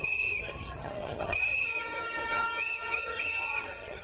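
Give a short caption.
Loud, shrill whistle blasts blown again and again by marchers, about eight short blasts, some in quick succession, over crowd chatter.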